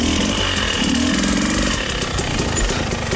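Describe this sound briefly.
Dirt bike engine running, revving up and down over and over as it rides the trail.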